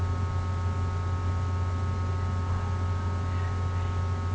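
Steady electrical hum with a faint buzzing overtone, low and unchanging throughout.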